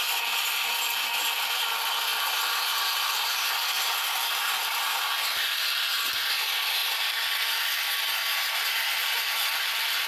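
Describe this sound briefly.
A hand-held air tool grinding rust off the corroded steel body panel of a kei truck: a steady, unbroken abrasive grind.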